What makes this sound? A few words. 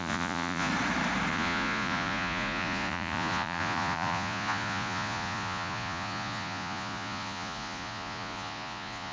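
engine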